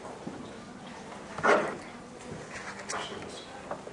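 Meeting-room background with faint voices and movement, and one short, louder noise a little before halfway.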